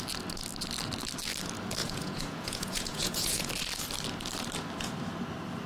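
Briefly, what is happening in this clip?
Foil wrapper of a trading card pack being torn open and crinkled.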